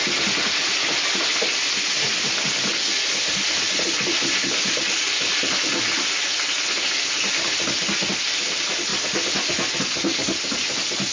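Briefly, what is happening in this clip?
Flour-coated fish pieces shallow-frying in hot oil: a steady sizzle with a few small pops and crackles.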